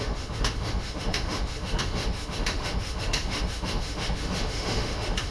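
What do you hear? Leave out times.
Power hammer striking a red-hot iron rod to flatten it.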